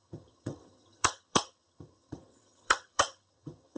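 Foot stomps and hand claps in a steady rhythm: two dull stomps, then two sharp claps, repeated, with three pairs of stomps and two pairs of claps.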